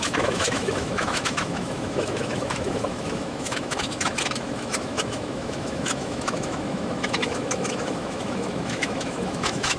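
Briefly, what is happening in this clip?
Scattered metal clinks and taps of steel C-clamps and locking pliers being set and tightened on steel frame-rail pieces, over a steady low background hum.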